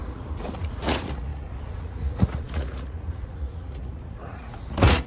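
Shopping bags being loaded into an open car trunk: paper-bag rustling and a few light knocks and clinks, then one loud thump about five seconds in.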